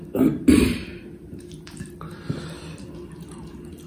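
Eating by hand: two short, loud wet sounds about half a second apart near the start, then quieter squishing as rice and curry are mixed with the fingers, over a steady low hum.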